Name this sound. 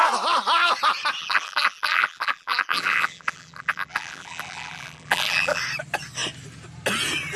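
scream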